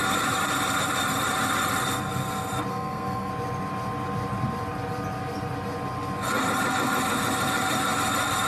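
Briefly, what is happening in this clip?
CNC lathe spindle turning a cast-iron turbocharger turbine housing while the tool cuts its outlet.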